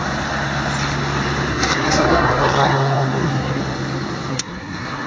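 A car driving past, its noise swelling to a peak about halfway through and then fading, over a steady low hum.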